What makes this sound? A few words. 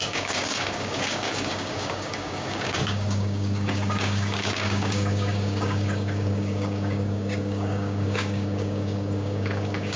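plastic bag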